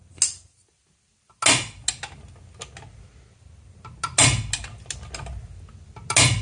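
Tekton 3/8-inch split beam torque wrench, set to 50 ft-lb, clicking on a bolt: three sharp clicks a couple of seconds apart, each followed by a few lighter ratchet ticks, after a smaller click about half a second in. The repaired ratchet mechanism is working and the wrench is releasing at its set torque.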